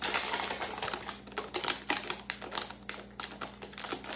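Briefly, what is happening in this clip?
Plastic-wrapped trading card packs and boxes being handled on a table.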